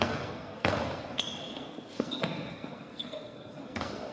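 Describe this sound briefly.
Handballs bouncing again and again on a wooden sports-hall floor, echoing in the large hall, with voices and short high squeaks among the bounces.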